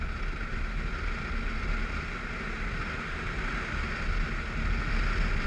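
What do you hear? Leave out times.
BMW F650GS motorcycle riding steadily along a gravel road.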